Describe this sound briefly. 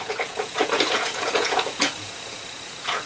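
A man swishing and gargling a mouthful of water, rinsing his palate after hot sauce, in irregular wet spells.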